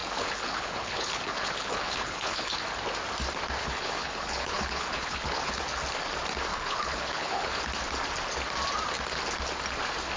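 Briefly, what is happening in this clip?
Scattered light clicks and taps of a kitchen knife slicing a green bell pepper over a small glass bowl, over a steady faint hiss.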